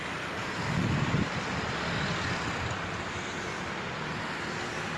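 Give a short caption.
City street traffic.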